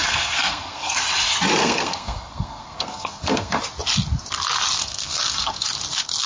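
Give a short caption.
Plastic parts of an air purifier being handled: a long scraping hiss, a sharp click.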